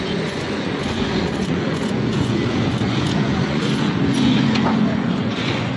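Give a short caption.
Steady background rumble like road traffic.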